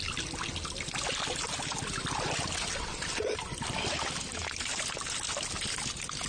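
Water dripping and trickling off a split-bamboo fish trap lifted out of shallow water, with scattered light clicks and knocks as the trap is handled and the catch is tipped into a basket.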